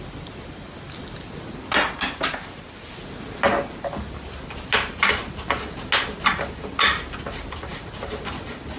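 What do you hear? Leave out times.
Irregular light clicks and taps of small metal parts being handled on the bench: a watch case being set and clamped in a case holder under a caseback-opening press.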